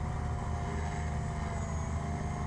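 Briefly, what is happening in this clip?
Blade 450 X electric RC helicopter in flight: the brushless motor and rotor head give a steady whine with a low rotor hum beneath, the pitch dipping slightly now and then as the throttle and blade pitch change.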